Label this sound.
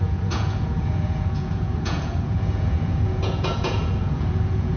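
wok and ladle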